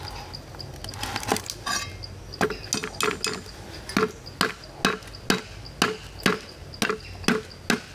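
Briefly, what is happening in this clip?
Knife chopping garlic cloves on a thick wooden chopping block: scattered sharp knocks.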